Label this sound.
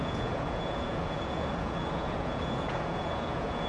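towing locomotive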